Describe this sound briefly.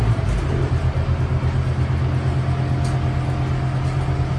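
Scania DC9 five-cylinder diesel engine of a city bus running steadily as the bus drives along, heard from inside the passenger cabin, with road noise.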